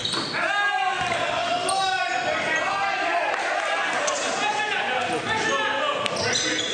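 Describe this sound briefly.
Live basketball game in a large, echoing gym: a basketball dribbling and bouncing on the hardwood floor, sneakers squeaking, and players' voices calling out throughout.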